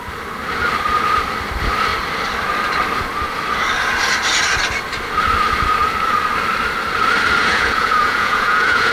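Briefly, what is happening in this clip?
Road and traffic noise while riding a bicycle along a busy road.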